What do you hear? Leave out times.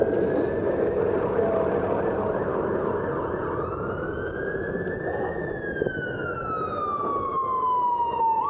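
Ambulance siren wailing in slow sweeps.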